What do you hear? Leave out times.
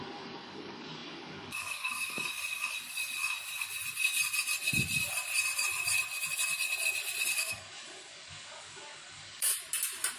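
Sugar melting and caramelizing in a stainless steel pot.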